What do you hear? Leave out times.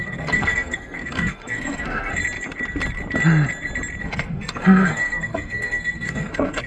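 Mountain bike rattling and knocking over a rocky dirt trail.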